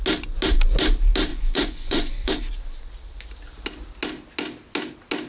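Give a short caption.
A small hammer tapping a chisel into a copper plate, raising the teeth of a hand-made Japanese grater (oroshigane) one at a time.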